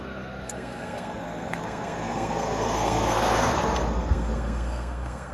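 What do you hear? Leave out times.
A car, a silver SUV, driving up the road and past at close range.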